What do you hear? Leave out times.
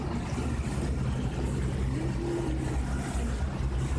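A vehicle's engine running with a steady low drone, heard from inside the cabin as it drives through floodwater, with a constant hiss of water over it.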